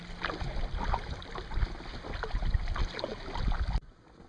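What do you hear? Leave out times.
Kayak paddling: paddle blades dipping and water splashing and dripping in an uneven run of small splashes, over a low rumble of wind on the microphone.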